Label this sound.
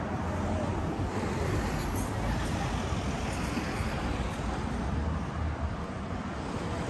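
road traffic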